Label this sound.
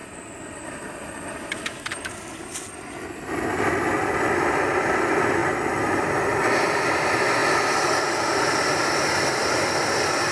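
blowtorch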